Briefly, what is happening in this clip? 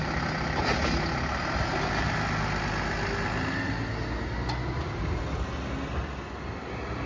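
Mack LR side-loader garbage truck's engine running, first at idle.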